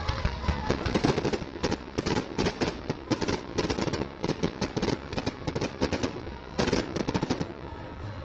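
Fireworks going off in rapid strings of bangs and crackle, many reports a second, easing off a little before the end.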